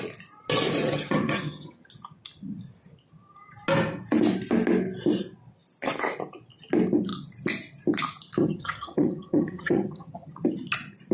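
Close-miked chewing and lip smacking as a man eats noodles and vegetables by hand: a run of short mouth sounds, a pause of about a second and a half about two seconds in, then chewing again, quicker and denser.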